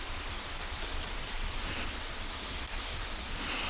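Computer keyboard keys clicking faintly a few times as text is typed, the clearest keystroke about three seconds in, over a steady low hum.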